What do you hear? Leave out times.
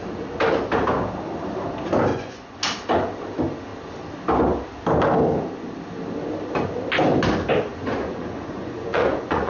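Pool game on a pool table: a series of sharp knocks and clacks as the cue strikes the cue ball, balls collide, hit the rails and drop into the pockets. The last two object balls are pocketed.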